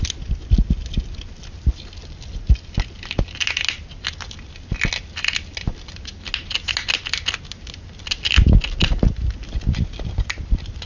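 Two degus gnawing at a hanging heart-shaped treat of pressed seeds, flowers and herbs: irregular crunching, crackling and small clicks as bits are bitten off. A louder bump about three quarters of the way through.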